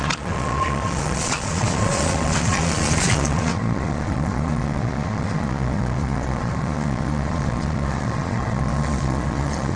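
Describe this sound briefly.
Steady low hum inside a stationary N700 series Shinkansen car, its onboard equipment running while it stands at the platform.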